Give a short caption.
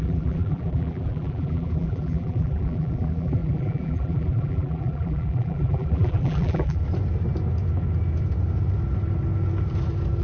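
Cabin noise inside a Boeing 777 airliner descending on approach: a loud steady low rush of engine and airflow, with a few faint steady whining tones on top. It grows a little louder in the last stretch.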